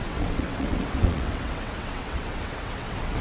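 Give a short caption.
Thunderstorm: steady rain falling.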